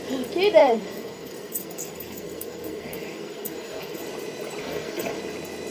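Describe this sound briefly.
A person jumping off a diving board into a swimming pool.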